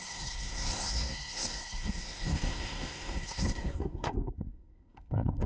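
Cordless die grinder running with a steady high whine and a gritty grinding hiss as it cuts a slot into a steel 7/8 socket, winding down about four seconds in. A few knocks and clatters of the tool being set down on the metal truck bed follow.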